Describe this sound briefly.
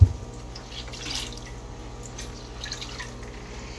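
Grout sponge rinsed and wrung out in a bucket of water.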